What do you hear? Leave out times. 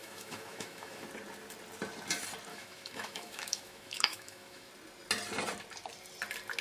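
Metal utensils clinking, knocking and scraping against a stainless-steel stockpot of chicken broth as it is stirred and worked, in irregular clatters.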